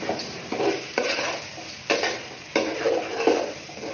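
A metal spatula stirring and turning raw rice through meat and oil in an aluminium pot, in a run of uneven scraping strokes against the pot.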